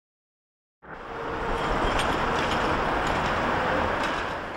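City street traffic with a trolleybus passing close by: a steady rush of tyre and road noise that starts abruptly about a second in, with a few faint ticks.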